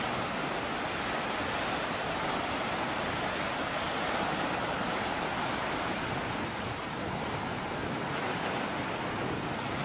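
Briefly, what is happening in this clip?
Wind-driven waves on a wide reservoir washing onto a stone shoreline, heard as a steady rush mixed with wind on the microphone.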